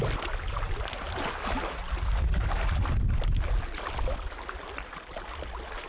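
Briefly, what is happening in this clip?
Wind buffeting the microphone over choppy lake water, with waves splashing.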